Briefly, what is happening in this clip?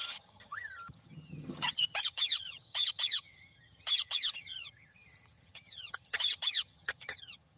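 Indian ringneck parakeets (rose-ringed parakeets) calling.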